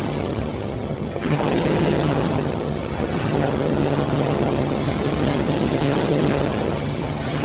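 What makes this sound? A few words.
ocean surf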